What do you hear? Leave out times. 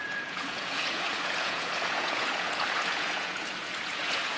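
Harbour water lapping and sloshing, with wind on the microphone, rising and falling slowly.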